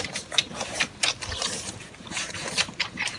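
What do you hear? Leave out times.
Brittany puppies suckling at their mother, with many irregular wet clicks and smacks.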